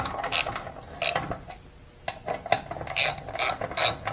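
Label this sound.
ratchet wrench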